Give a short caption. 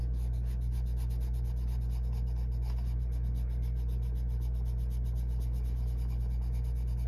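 Colored pencil rubbing lightly on paper in soft, continuous shading strokes, over a steady low hum.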